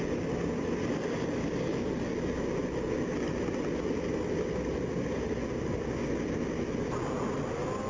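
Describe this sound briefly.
Landing catamaran's engines running with a steady low rumble as the craft backs off the beach through shallow water.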